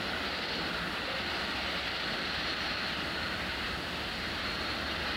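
Class 77 (Class 66-type) diesel freight locomotive with its EMD two-stroke V12 running as it hauls a train of wagons, heard from across the station as a steady low rumble with a broad hiss of wheel and air noise.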